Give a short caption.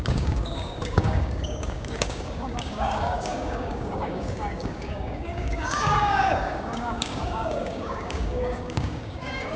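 Badminton doubles rally: sharp racket strikes on a shuttlecock at irregular intervals, with footfalls on the wooden court floor.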